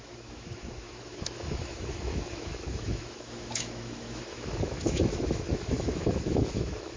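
Handling noise: low rumbling and rustling with a few light clicks as test leads and the radio are moved about, busier in the second half. The battery tube radio gives no hum or static: it is dead even with 67 volts at its switch.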